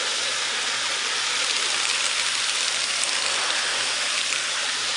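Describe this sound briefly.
Garden hose spray nozzle spraying water into a plastic tub of soaking meat: a steady hissing splash as the meat is rinsed.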